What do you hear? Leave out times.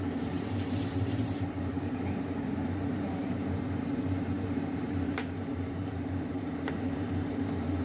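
Kitchen knife cutting peeled raw potatoes on a cutting board.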